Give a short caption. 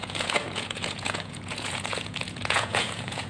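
Clear plastic wrapping crinkling and rustling off and on as a packaged 3D puzzle is handled and its printed sheets are drawn out of the bag. A steady low hum runs underneath.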